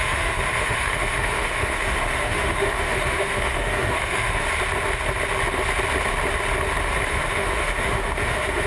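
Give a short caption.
Motorcycle cruising at a steady highway speed, heard from the rider's position: a constant engine drone under heavy wind noise on the microphone, with no change in speed.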